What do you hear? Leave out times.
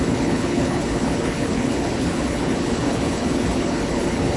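Steady droning hum of running machinery in a machine shop, with several steady tones under it and no metal cutting.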